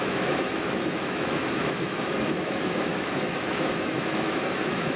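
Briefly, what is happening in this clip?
Steady road and tyre noise with the engine running, heard from inside a car cruising at motorway speed.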